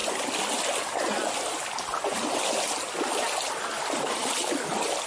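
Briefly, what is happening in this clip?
Running water of a rocky stream, steady rushing with splashes throughout.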